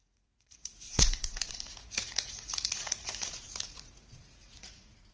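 Thin plastic protective film being peeled off a wireless earbud charging case and crinkling in the hands: one sharp crack a little over a second in, then a few seconds of crackling that dies away near the end.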